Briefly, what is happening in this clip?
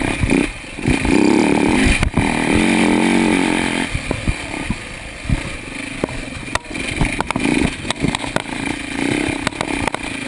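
Dirt bike engine being ridden hard along a rough trail, its revs repeatedly rising and falling as the throttle is opened and closed. Frequent knocks and rattles from the bike jolting over the bumpy ground.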